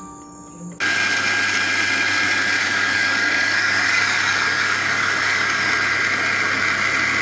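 Sujata Multimix 900 W mixer grinder switched on about half a second in. Its motor runs with a steady whine as the steel jar wet-grinds rice and coconut with water into batter.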